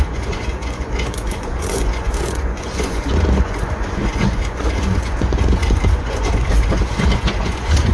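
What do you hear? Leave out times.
Handling noise of wiring and plastic trim at a truck's A-pillar: scattered small clicks, ticks and rustles as the wire is pushed and tucked into place.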